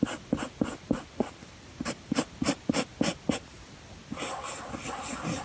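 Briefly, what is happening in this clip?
Pencil scratching across paper while sketching.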